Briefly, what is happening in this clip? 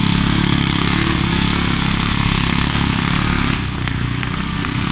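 Quad bike (ATV) engine idling steadily.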